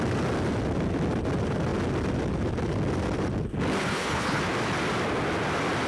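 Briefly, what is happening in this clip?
Jump plane's engines and propeller blast with wind rushing past the open door, a heavy low rush.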